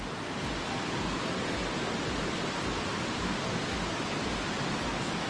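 Waterfall's rushing water: a steady, unbroken roar of falling water.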